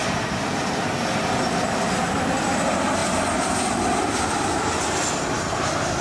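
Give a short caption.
Jet airliner engines at high power on the runway, their whine falling in pitch.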